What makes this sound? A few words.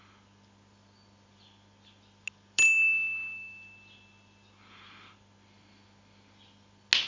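copper ring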